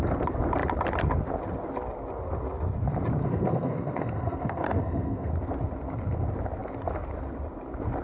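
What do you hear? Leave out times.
Rigid-fork mountain bike riding over a dirt trail: wind buffeting the microphone and tyres rumbling on the ground, with a few sharp knocks and rattles as the bike hits bumps.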